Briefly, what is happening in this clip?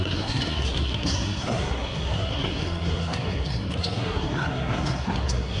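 A football being kicked and bouncing on a sports hall floor in short sharp knocks.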